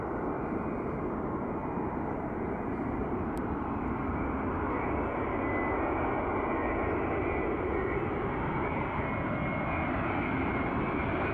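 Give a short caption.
Boeing 787-9 airliner on final approach.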